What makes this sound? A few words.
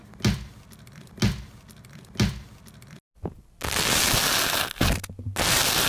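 slime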